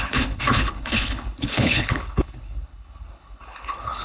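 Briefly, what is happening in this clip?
Frozen pomegranate arils crackling and crunching as cold milk is poured over them and they are stirred with a spoon.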